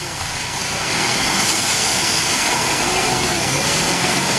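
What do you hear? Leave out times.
Four-wheel-drive's engine working hard as it pushes through a deep mud hole.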